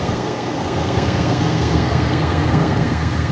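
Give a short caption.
Gas furnace fan motor running steadily: a low hum with an airy rush, while the burners stay unlit.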